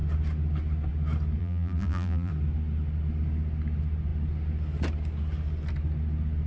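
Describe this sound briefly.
A steady low hum, with a few faint clicks and taps of plastic blister-card toy packaging being handled.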